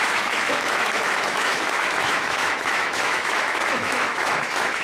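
Audience applauding, a dense, steady clapping that eases slightly near the end.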